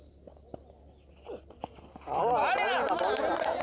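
A few faint knocks, then from about two seconds in several men's voices calling out over one another on the cricket field.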